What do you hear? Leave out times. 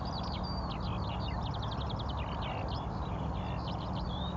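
Many small birds chirping busily and without pause.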